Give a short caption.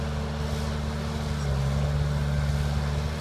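Diesel engine of a John Deere crawler dozer running and working, its pitch rising and falling as it loads up and eases off.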